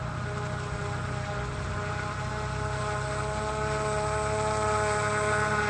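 Hand-made radio-controlled fan boat's motor and air propeller running, a steady droning hum that slowly grows louder as the boat comes closer.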